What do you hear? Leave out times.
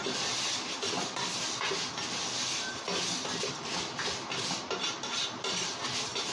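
Dry vermicelli being stirred and tossed in hot oil in a nonstick pot with a slotted spoon as it browns: irregular scraping and knocking of the spoon against the pot over a light frying hiss.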